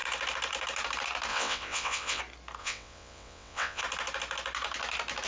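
Typing on a computer keyboard: two runs of rapid keystrokes, each about two seconds long, with a pause of over a second between them.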